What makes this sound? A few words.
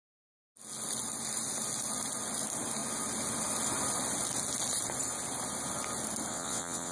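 garden hose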